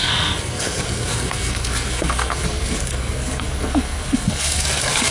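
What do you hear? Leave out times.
Dry leaves and twigs rustling and snapping as a stick is worked in a small wood fire.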